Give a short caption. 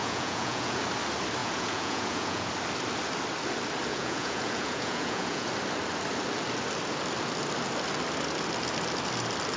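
Shallow river rushing over rocks: a steady wash of flowing water.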